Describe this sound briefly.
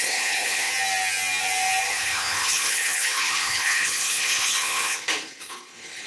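Angle grinder with a cut-off disc cutting through a 3 mm-wall steel tube clamped in a vise.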